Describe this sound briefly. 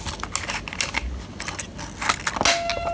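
Olympus Trip AF 50 compact 35mm film camera being handled: scattered plastic clicks and snaps as its back door is unlatched, opened and shut.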